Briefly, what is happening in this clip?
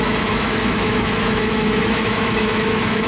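A mini copper wire granulator running steadily, a dense mechanical noise from its electric motor and cutter as it chops scrap cable into granules.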